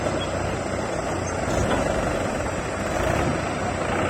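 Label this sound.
tractor engine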